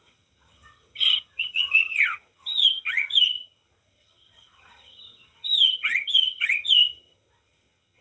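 A caged sirtu (common iora) sings two short phrases of clear, down-slurred whistles, the first about a second in and the second about five and a half seconds in.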